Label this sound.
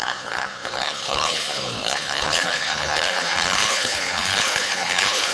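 motorized bicycle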